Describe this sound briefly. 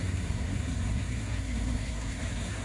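Small petrol-engine portable water pump pumping seawater.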